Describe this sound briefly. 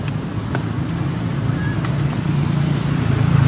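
A motor vehicle passing.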